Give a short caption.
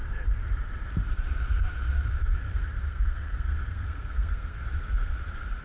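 Steady rush of muddy flash-flood water pouring down a sandstone waterfall, under a low wind rumble on the microphone.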